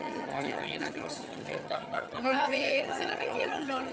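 Only speech: a small group of people chattering over one another, with one voice rising louder in the second half.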